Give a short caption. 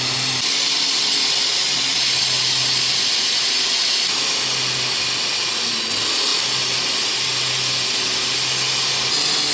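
Angle grinder with an abrasive disc grinding rust off a steel hatchet head: a steady, dense grinding noise.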